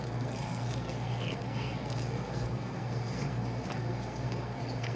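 A person chewing a mouthful of turkey burger on focaccia bread, with faint soft mouth sounds and small clicks over a steady low hum.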